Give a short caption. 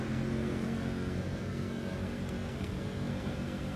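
An engine running steadily, a low drone.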